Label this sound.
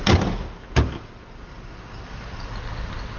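car hood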